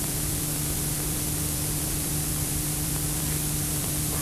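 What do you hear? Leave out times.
Steady hiss and static from an old, worn VHS tape recording, with a steady low hum underneath.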